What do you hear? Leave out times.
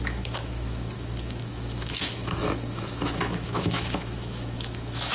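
Hands working with an adhesive sheet's paper backing, a nylon strap and EVA foam.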